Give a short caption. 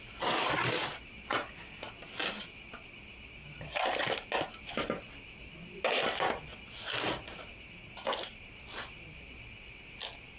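Metal spoon scraping and scooping moist potting soil out of a metal basin and dropping it into a plastic pot.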